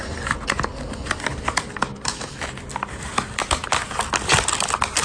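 Hands opening a small cardboard-and-plastic package of plastic closet dividers: a run of irregular small clicks and crinkles as the packaging is handled and pulled apart.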